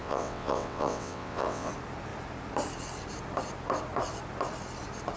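Pen nib tapping and scratching on the screen of an interactive smart-board while handwriting: a run of irregular light taps, two or three a second, with short scraping strokes between them.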